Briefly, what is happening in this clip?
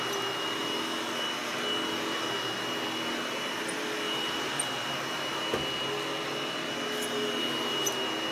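Hoover HushTone canister vacuum with its power nozzle running steadily over carpet, a constant high whine over the motor hum, with a few faint ticks.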